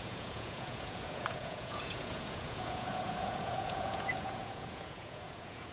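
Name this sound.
insect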